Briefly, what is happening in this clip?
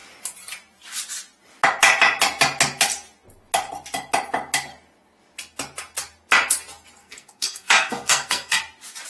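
Hammer driving a steel chisel against the base of a removed porcelain toilet.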